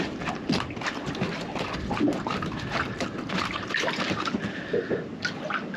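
Water splashing and dripping with irregular taps and knocks, about one to three a second, as a freshly caught bass is landed and handled.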